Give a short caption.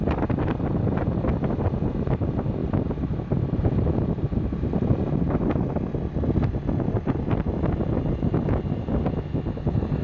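Wind buffeting the microphone in a loud, steady, gusty rumble, over the wash of ocean surf breaking on the beach.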